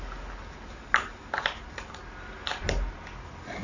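A few faint, short clicks and rustles of small objects being handled, then a louder brief rustle near the end.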